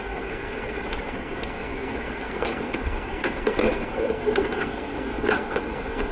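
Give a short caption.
Scattered sharp clicks and knocks of hard plastic as the printer's black side cover is handled and pressed into place, over a steady background noise.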